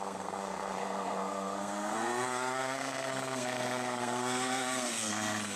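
Vehicle engine running, its pitch rising about one and a half seconds in, holding, then dropping near the end as it passes.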